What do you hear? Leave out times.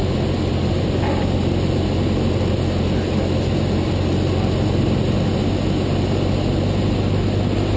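Cessna 150's four-cylinder Continental O-200 engine and propeller droning steadily, heard inside the cabin.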